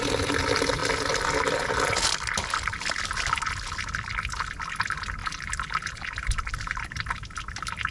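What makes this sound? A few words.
pouring water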